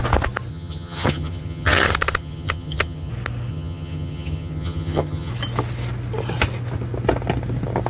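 Plastic clicks and rattles as the plastic coolant reservoir is pulled upward to free its side tabs from their slots, with a quick rattling run of clicks about one and a half seconds in and scattered single clicks after, over a steady low hum.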